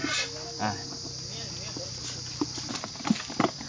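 Hands mixing syrup-soaked boondi in a large aluminium bowl: from about two and a half seconds in, a series of wet slaps, two or three a second and getting louder. Insects buzz steadily and high-pitched behind it.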